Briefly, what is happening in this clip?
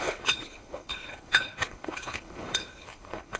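Close-miked chewing and slurping of a stir-fried noodle dish, with several louder hazy mouthfuls. Chopsticks click and scrape against a porcelain bowl throughout, and the bowl rings briefly with some taps.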